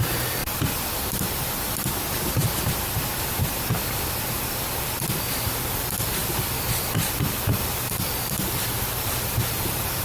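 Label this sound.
computer mouse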